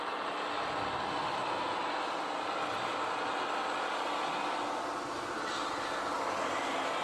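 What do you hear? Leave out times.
Radio-controlled model construction trucks running: a steady whir of small motors and gears, with whines that rise and fall in pitch as they work. A short beep sounds late on.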